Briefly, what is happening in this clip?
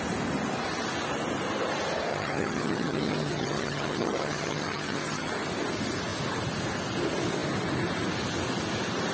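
High-pressure water jet from a pressure-washer lance spraying against a truck trailer's tarpaulin curtain side: a steady, loud hiss of spray.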